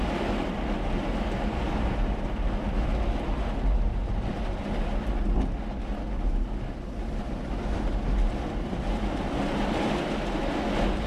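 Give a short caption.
Steady noise of a car driving on wet roads in heavy rain: a constant hiss of tyres and rain over a low engine and road rumble.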